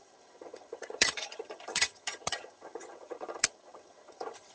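Manual caulking gun squeezing out a bead of silicone sealant: a string of irregular light clicks from the trigger and plunger rod as it is pumped.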